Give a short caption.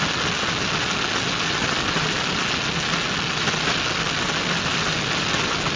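Steady rush of airflow over an externally mounted camera on a Cessna 172N in flight, with the low, even drone of its four-cylinder Lycoming engine and propeller underneath.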